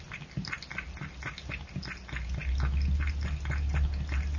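Domestic cat lapping water from a glass mug: faint, quick wet clicks of the tongue, about four a second. A low rumble comes in about halfway.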